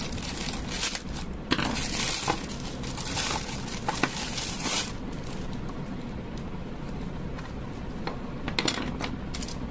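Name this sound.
plastic bag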